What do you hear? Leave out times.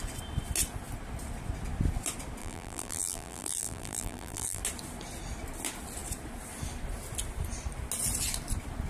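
Steel spoon clinking and scraping against a stainless steel plate while scooping up watermelon pieces: a run of irregular sharp clinks, some of them ringing.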